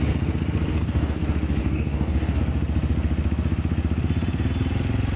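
Honda dirt bike's single-cylinder engine idling through an aftermarket stainless BYS47 slip-on silencer. It gives a steady, fast, even exhaust beat.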